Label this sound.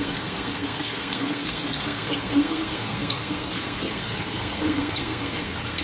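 water tap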